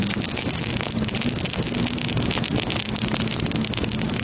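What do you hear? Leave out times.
Wood fire crackling in a fireplace, with frequent small sharp crackles, over a steady rushing hiss of snowstorm wind.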